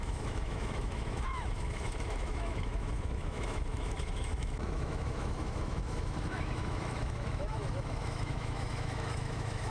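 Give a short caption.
Steady low rumble of a vehicle engine with wind noise, under shouting voices and a few short, high, whistle-like calls.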